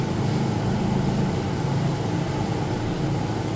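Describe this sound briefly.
Milk tea boiling and frothing in a steel saucepan on a gas burner: a steady low rumble of bubbling and burner flame.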